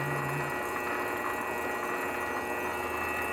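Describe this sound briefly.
Grizzly variable-speed lathe running steadily, its motor giving an even hum with a thin high whine as it spins a steel gas bottle.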